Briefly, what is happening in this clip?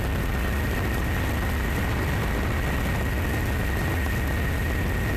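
Helicopter in flight: steady, loud engine and rotor noise with a low rumble and a constant high whine.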